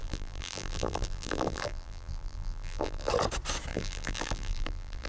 Sound effects > Vehicles
Ford 115 T350 - Oil tank open n close
115, 2003, 2003-model, 2025, A2WS, August, Ford, Ford-Transit, France, FR-AV2, Mono, Old, Single-mic-mono, SM57, T350, Tascam, Van, Vehicle